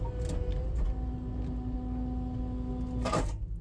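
Skid steer engine running with its hydraulics whining, a steady tone held for about two seconds, then a sharp clunk about three seconds in.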